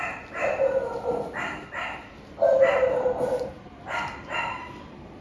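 A puppy cries out in pain about five times, with short yelps and longer drawn-out cries, as prolapsed tissue is pushed back into its rear by hand.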